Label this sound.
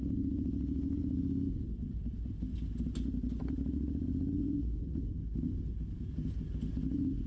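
motorcycle exhaust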